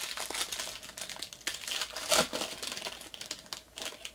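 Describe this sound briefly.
Wrappers of 2018 Bowman Draft trading-card packs crinkling and tearing as the packs are ripped open, in bursts with short pauses and a few sharp snaps.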